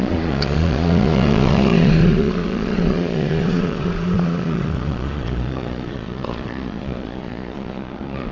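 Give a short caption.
A motor vehicle driving past.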